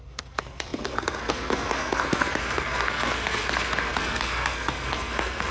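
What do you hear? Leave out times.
Audience applauding.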